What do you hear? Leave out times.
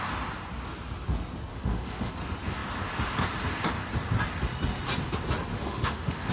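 Hiroden Green Mover LEX low-floor streetcar rolling past close by: a steady rushing noise.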